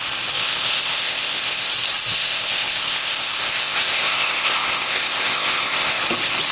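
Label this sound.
frying vegetables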